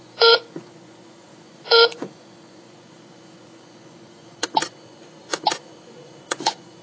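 Biometric fingerprint time clock beeping twice, about a second and a half apart, as it reads the finger presses during fingerprint enrollment. It is followed by three quick double clicks of its keypad buttons being pressed.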